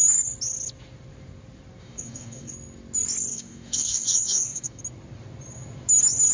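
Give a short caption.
Blue-crowned hanging parrot (serindit) calls, given as a female's: short, very high-pitched chirps, some single and some in quick rattling clusters, repeated irregularly throughout. A lure call meant to draw in males.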